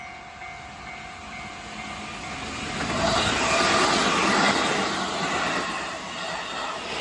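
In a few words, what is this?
train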